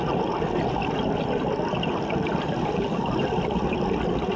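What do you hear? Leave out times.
Scuba regulator breathing heard underwater.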